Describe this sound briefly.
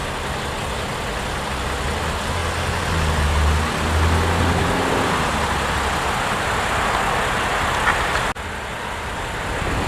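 Passing road traffic.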